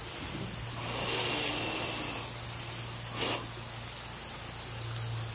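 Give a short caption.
Hot oil sizzling steadily as french fries deep-fry in a cast iron Dutch oven.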